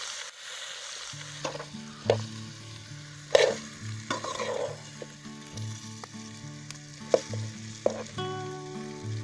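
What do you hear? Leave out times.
Pork pieces sizzling in a large aluminium kadai as they fry in their own rendering fat, stirred with a metal spoon that scrapes and clicks against the pan now and then.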